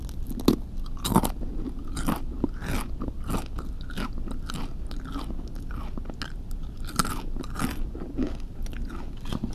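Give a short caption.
Close-miked ASMR eating sounds: crunchy biting and chewing heard as irregular crisp clicks and crunches.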